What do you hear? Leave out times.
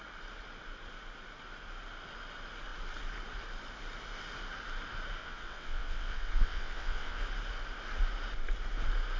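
Whitewater rapids rushing around a kayak paddling down through them, swelling and easing as the boat passes through the drops, with a heavy low rumble underneath.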